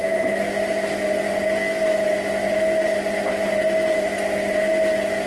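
Whirlpool front-loading washing machine running, its motor giving a steady whine as the drum turns the laundry. The whine falls away abruptly right at the end as the drum slows.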